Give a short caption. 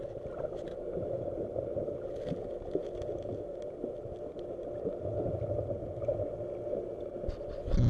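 Underwater ambience heard through a submerged camera: a steady hum with a constant low tone and scattered faint clicks and crackles.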